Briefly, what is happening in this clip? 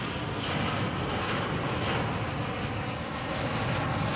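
Jet airliner's engines passing.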